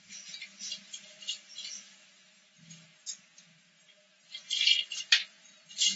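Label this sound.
degu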